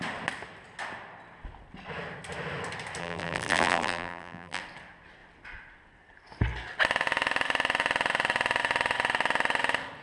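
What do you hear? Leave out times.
Footsteps, scuffs and gear knocks on a gritty, debris-strewn floor.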